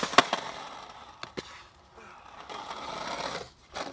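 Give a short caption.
Skateboard wheels rolling over concrete.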